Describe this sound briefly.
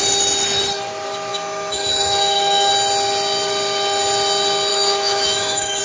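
CNC router spindle running with a steady whine as its bit mills a wooden panel.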